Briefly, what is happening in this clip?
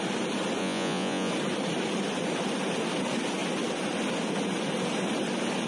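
Steady rush of flowing river water, an even hiss with no other distinct sounds.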